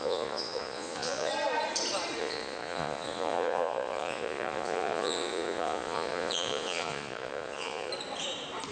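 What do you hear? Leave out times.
Unclear voices of players and spectators talking in a large gymnasium, with a basketball bouncing on the hardwood floor during free throws.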